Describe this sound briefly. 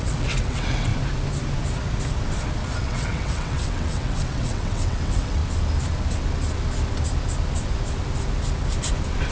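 Stiff paintbrush dry brushing a textured brick-wall diorama piece.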